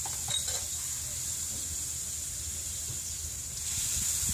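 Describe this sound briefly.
Chicken and basil stir-frying in a wok: a steady high sizzle, with a metal ladle stirring and a few sharp clinks of the ladle against the wok.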